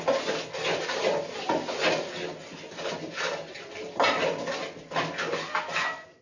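Metal spoon stirring a flour-and-water batter in a metal pot, clinking and scraping against the sides in quick irregular strokes, with a sharper clink about four seconds in.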